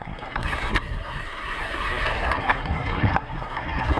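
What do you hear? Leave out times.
Knobby mountain-bike tire rolling over a gravel trail.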